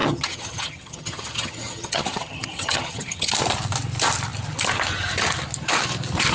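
Footsteps crunching on gravel and stones, a string of irregular crunches and knocks over a faint low steady hum.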